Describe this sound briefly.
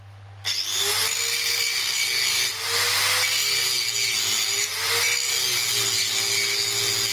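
Angle grinder cutting into the steel bearing race on a Land Rover Series front half shaft, grinding nearly through it so that the race splits off.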